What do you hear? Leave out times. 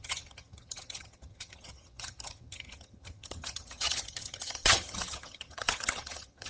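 Foil wrapper of a 1997 Playoff Contenders football card pack crinkling in the hands and being torn open: a dense run of sharp crackles.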